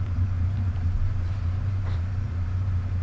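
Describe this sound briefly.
A steady low hum, with scattered small clicks and knocks from compact cameras being handled: their tilting rear screens are flipped open and shut and the lens is turned.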